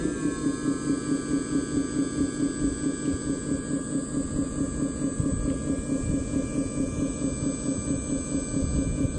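Remote-control model dump truck tipping its loaded bed: a steady electric whine from the lift mechanism over a low, rhythmic throb of about three or four beats a second.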